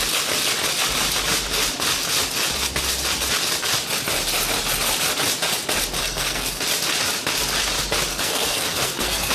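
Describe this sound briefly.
Sheets of aluminium hair foil crinkling and rustling as they are handled and folded around bleached hair sections: a continuous run of small crackles.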